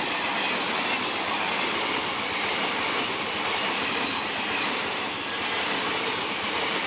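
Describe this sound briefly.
An approaching diesel-hauled passenger train grows steadily louder.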